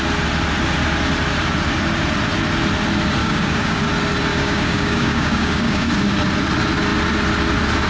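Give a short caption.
Claas Jaguar self-propelled forage harvester running under load as it picks up a grass swath and blows chopped silage into a trailer, with the tractor pulling the trailer running alongside.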